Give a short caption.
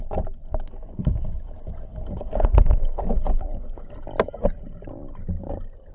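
Underwater sound from a diver's action camera: muffled knocks and clicks of gear and water moving against the camera housing, irregular throughout, over a faint steady hum.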